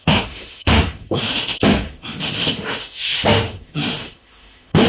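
A sheetrock panel being slapped to massage it into place: five sharp slaps, unevenly spaced about a second apart.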